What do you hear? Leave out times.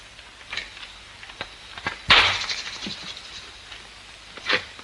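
St. Bernard dog barking several times in separate barks.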